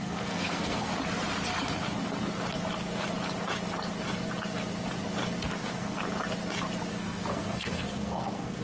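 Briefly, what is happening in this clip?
Close-miked chewing and crunching of a green lettuce salad with cheese and cherry tomatoes, with irregular crisp crunches and a fork clinking and scraping in a glass bowl now and then. A steady low hum runs underneath.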